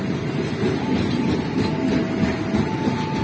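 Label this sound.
train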